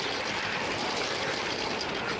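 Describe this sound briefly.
Lego train running along plastic track, heard from a camera riding on it: a steady rushing whir from the motor and wheels with many small rapid clicks.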